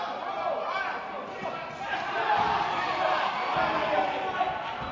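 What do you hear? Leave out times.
Spectators and cornermen shouting continuously in a large hall during a boxing bout.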